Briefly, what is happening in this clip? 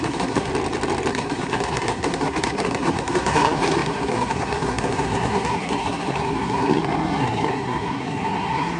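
Vehicle engine running steadily as a pickup push truck starts pushing a streamliner race car.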